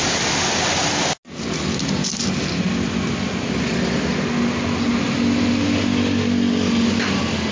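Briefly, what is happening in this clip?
Street traffic: engines of passing motor vehicles running steadily.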